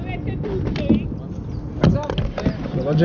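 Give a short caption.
Knocks and light clatter on a plastic fishing kayak as the paddle and gear are handled.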